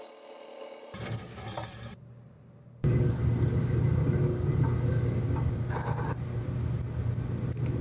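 Drill press running, its bit boring through wooden knife-handle scales with a steady motor hum that starts suddenly about three seconds in. Before it, a quieter stretch of a band saw cutting a wooden handle block.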